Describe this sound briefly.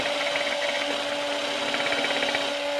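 Cordless drill spinning a sanding drum against the weld in a motorcycle exhaust baffle.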